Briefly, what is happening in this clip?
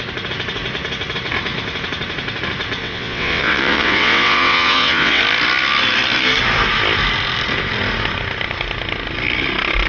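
A line of dirt bikes, among them a 2013 KTM 450 XC-F four-stroke single up close, idling at a race start.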